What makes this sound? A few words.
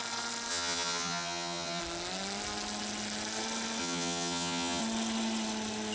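model airplane motor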